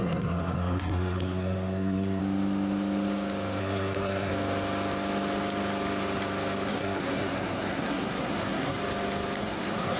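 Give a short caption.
A motorboat's engine towing a water skier, with water rushing along the hull.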